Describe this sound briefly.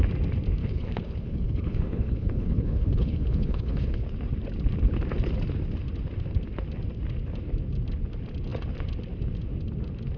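Mountain bike riding over dirt singletrack: a continuous low rumble of wind on the microphone and tyres rolling over dirt and leaves, with a few clicks and rattles from the bike.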